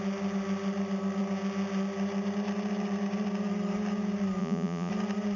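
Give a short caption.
Quadcopter's electric motors and propellers buzzing loudly at a steady pitch in flight, heard from a camera mounted on the craft right beside the props.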